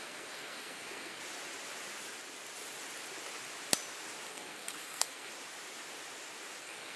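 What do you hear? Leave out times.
Steady outdoor forest ambience, an even hiss of background noise.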